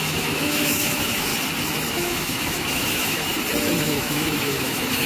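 Prawns deep-frying in hot oil in a wok: a steady sizzle and bubbling.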